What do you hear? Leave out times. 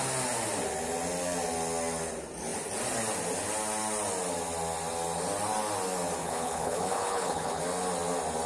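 Chainsaw running and cutting, its engine pitch rising and falling as it works through wood, with two short drops in level.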